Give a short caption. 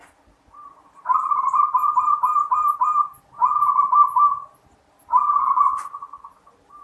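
Zebra dove (perkutut) singing: three phrases of rapid, trilling coo notes.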